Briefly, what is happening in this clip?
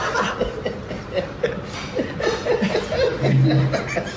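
People chuckling and laughing quietly in short, broken bursts.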